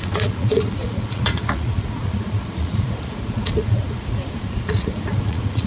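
Light, scattered clicks and taps of plastic model-kit parts being handled and fitted together by hand, about half a dozen at uneven intervals, over a faint low hum.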